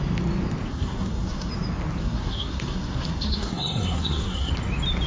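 Small songbirds chirping and singing, short scattered tweets with a few thin high whistles, over a steady low rumble.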